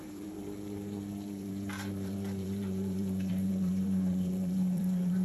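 A steady low machine hum that grows slightly louder, with a short click about one and a half seconds in.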